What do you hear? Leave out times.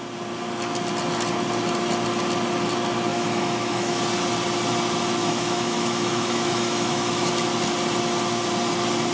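Bandsaw running and cutting thin hardboard with paper patterns glued to it: a steady motor hum with a higher hiss from the cut.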